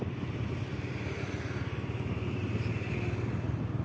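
Motorbike engine running steadily at an even pitch, loud and close to the microphone.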